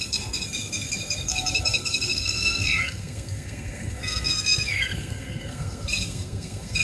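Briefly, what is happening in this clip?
High-pitched animal calls.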